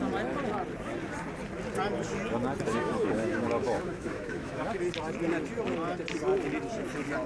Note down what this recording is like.
A huge bowling competition, with a lot of old persons playing and kindly joking.